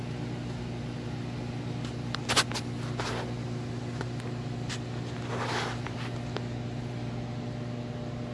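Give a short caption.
Steady low electrical hum of a reef aquarium's pumps and filtration running, with a few short clicks now and then.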